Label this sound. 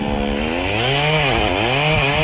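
chainsaw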